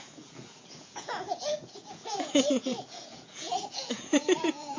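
A small child laughing in two spells of giggles, the pitch sliding up and down.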